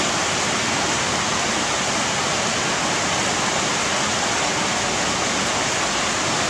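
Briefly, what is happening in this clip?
Steady heavy rain falling on leafy trees and bamboo, an even, dense hiss that never lets up.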